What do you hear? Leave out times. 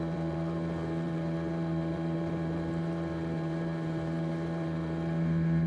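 Yamaha 2 hp outboard motor running at a steady throttle, pushing a small boat: an even drone whose pitch holds steady throughout.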